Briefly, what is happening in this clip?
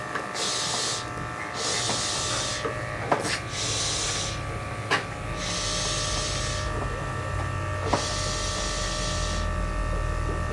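Electric dog grooming clippers running with a steady hum.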